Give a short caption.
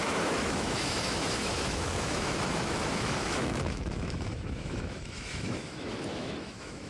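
Loud, steady wind rushing over the camera's microphone in skydiving freefall.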